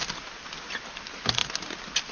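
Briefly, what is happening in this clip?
Plastic stretch wrap being pulled off its roll and wound around a bamboo bed frame, crinkling and crackling in many quick, sharp clicks.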